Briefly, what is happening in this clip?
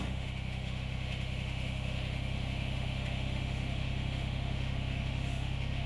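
Kubota BX25D compact tractor's three-cylinder diesel engine cranking briefly, catching, and running steadily.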